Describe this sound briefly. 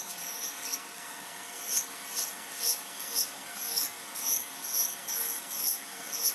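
Electric podiatry nail drill running with a steady whine while its rotary burr grinds down a toenail thickened by fungal infection.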